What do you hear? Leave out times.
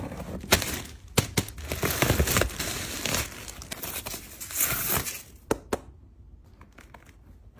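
Packaging being handled: a cardboard box opened and paper and plastic wrapping crinkling and tearing in irregular bursts, with short quiet gaps between them.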